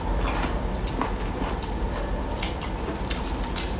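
A person chewing a mouthful of boiled bamboo shoot, with scattered short clicks and smacks of the mouth at an uneven pace.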